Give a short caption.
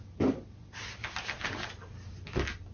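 White foam packing blocks being slid off a plastic-wrapped solar charge controller: foam rubbing and plastic rustling, with a few light knocks as the unit is handled on the table.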